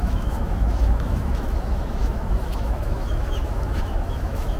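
Outdoor ambience: a steady low rumble with a few faint, short bird chirps scattered through it.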